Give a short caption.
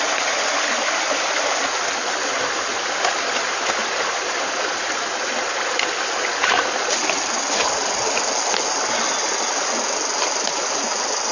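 Steady rush of a shallow rocky stream.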